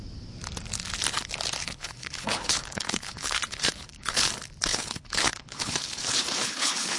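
Packaging being torn and crumpled off a roll of vinyl sheet flooring: irregular crinkling and ripping that starts about half a second in.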